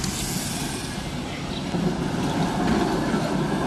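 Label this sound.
tram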